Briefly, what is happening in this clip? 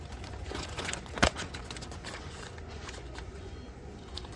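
Crinkling and crackling handling noise with scattered clicks.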